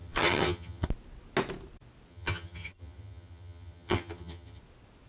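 A series of separate sharp clacks and knocks, about seven in all, with a quick double click about a second in: a plastic tackle box and lures set down and handled on a wooden desk.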